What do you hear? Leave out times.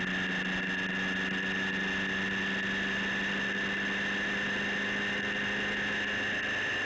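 Suzuki Hayabusa motorcycle cruising on the open road: a steady engine drone mixed with constant wind rush and road noise on the bike-mounted camera.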